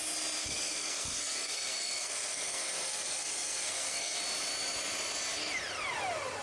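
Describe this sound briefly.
Bosch mitre saw running at full speed as its blade is lowered through a mitre cut in the wood.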